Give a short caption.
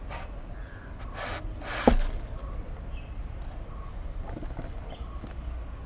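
Hand-handling noises on styrofoam.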